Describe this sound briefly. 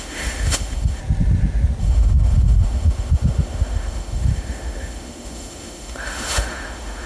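Dry grass and brush crackling and rustling against legs and clothing as someone walks through it, with footsteps.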